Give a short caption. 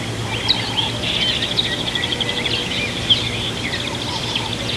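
Several wild birds chirping and calling in a busy chorus.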